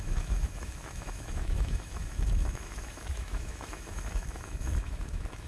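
Broth boiling hard in a wide cast-iron cauldron-lid pan full of fish cake skewers, a dense crackle of popping bubbles. Gusts of wind rumble on the microphone.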